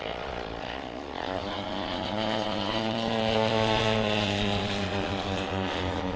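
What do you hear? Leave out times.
Radio-controlled aerobatic model airplane's engine and propeller running in flight, the note shifting in pitch with the throttle.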